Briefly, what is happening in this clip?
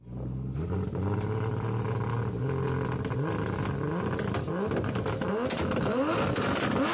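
Toyota Supra Mk4 straight-six running steadily.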